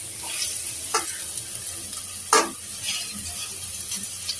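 Sliced onions sizzling in hot oil in a pan with a steady hiss, being fried to reddish-brown beresta. A spatula scrapes through them against the pan a few times.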